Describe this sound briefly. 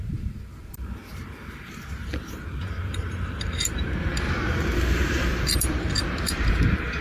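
Steel spanners and a metal tube tool clinking and knocking together as they are handled, in scattered sharp clicks.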